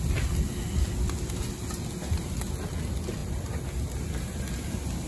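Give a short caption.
Beef souvlaki skewers sizzling on a gas barbecue grill.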